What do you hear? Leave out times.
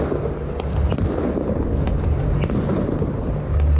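Fireworks going off.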